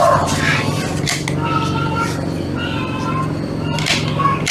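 Handling of a Ryobi 12 V cordless flashlight and its battery pack: a rustle near the start, then several sharp plastic clicks, three of them close together near the end as the light is worked.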